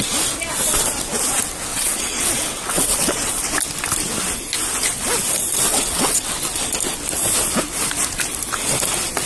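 Footsteps on a hillside trail: irregular scuffs, small knocks and snaps, over a faint high hiss.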